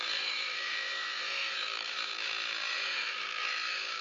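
A power tool running steadily, with a dense, harsh noise.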